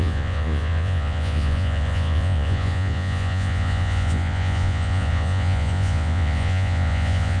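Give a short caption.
Kubota compact tractor's diesel engine running steadily under load while pulling a plough, with a Caterpillar D2 crawler running further off.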